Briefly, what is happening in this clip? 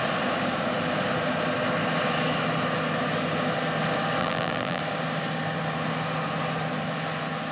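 2018 John Deere S780 combine, its 473 hp diesel engine and threshing machinery running under load while harvesting wheat.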